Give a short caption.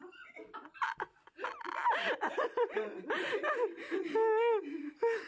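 A young man laughing: high-pitched giggling and chuckling.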